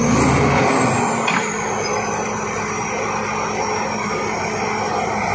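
Bulldozer's diesel engine running, revving up briefly just under half a second in, then settling back with a high whine that slowly falls in pitch; a single short knock about one and a half seconds in.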